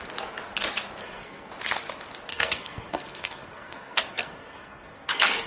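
Clear plastic wrap and tape being peeled and torn off a cardboard box: a string of short crackling rips at irregular intervals, the loudest near the end.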